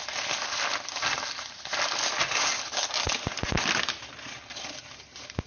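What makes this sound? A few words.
paper bag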